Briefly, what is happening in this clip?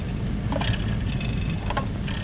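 Rotary printing press running.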